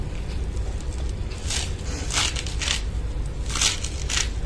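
Fresh bathua (chenopodium) greens being snapped and torn into pieces by hand, falling onto dry lentils: a few short, crisp snaps and rustles, faint, over a low steady hum.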